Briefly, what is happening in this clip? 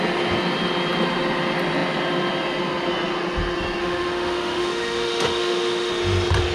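iRobot Roomba j7 robot vacuum running: a steady whir from its suction fan and brush rolls, with a few sharp knocks along the way.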